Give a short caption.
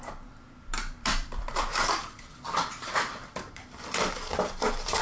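Hands opening a trading card box and handling its contents: scattered clicks, rustles and scrapes of cardboard and plastic.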